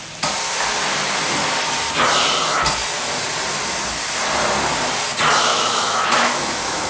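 Carpet steam-cleaning extraction wand drawing water out of the carpet: a steady hiss of suction and spray. It swells louder twice, about two and five and a half seconds in.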